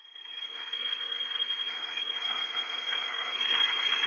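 An aviation radio channel opening with no words: a keyed microphone carries steady aircraft engine drone and hiss with a thin high whine. It swells over the first second and then holds, just before a pilot's call.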